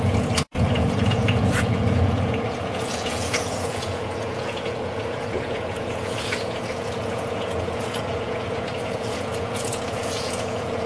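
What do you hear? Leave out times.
Fresh lemon juice dripping into an empty nonstick frying pan as lemon halves are squeezed by hand: faint scattered drips over a steady low hum.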